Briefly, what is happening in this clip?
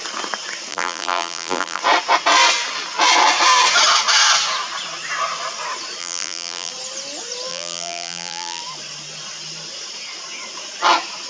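Chaco chachalaca calling in three bouts of loud, harsh, rapidly repeated notes.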